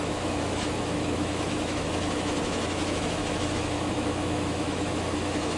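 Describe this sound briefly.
Steady mechanical hum and hiss at an even level, like a fan or air conditioner running, with a few faint ticks.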